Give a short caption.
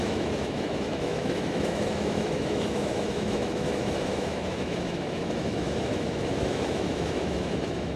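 Snowmobile engine running while riding along a trail.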